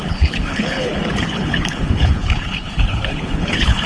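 Sea water lapping and splashing against a surfboard floating on small waves, over a low, uneven rumble.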